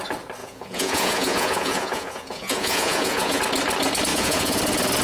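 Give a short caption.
Tecumseh engine on a Craftsman push mower being pull-started cold: about six short bursts of the recoil starter cranking it over.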